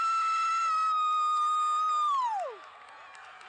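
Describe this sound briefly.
A loud voice screaming in celebration of a goal: a few short yells.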